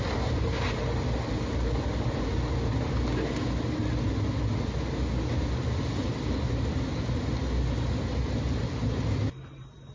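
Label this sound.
noise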